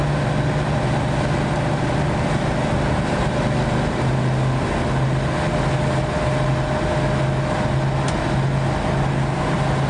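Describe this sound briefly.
The air-cooled flat-six of a 1965 Corvair 500 with dual exhaust, running steadily as the car drives.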